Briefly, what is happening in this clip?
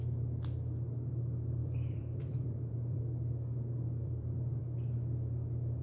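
A person eating broasted fried chicken: scattered short crunches, squishy bites and mouth clicks of biting and chewing, over a steady low hum.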